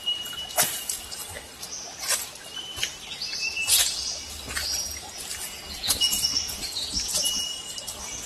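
Birds singing: short, thin, even-pitched whistles repeated every second or so, mixed with higher chirps. Scattered sharp clicks, like light steps or twigs on the track, run underneath.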